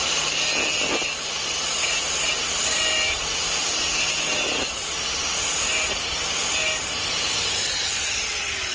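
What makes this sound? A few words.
angle grinder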